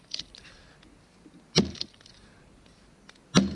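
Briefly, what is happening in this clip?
Axe chopping through a dry fallen birch trunk.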